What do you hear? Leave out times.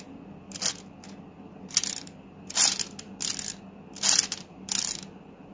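A plastic LEGO Technic car being handled.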